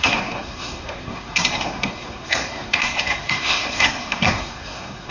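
Ratchet wrench clicking in short irregular runs as the side step's mounting screws are tightened.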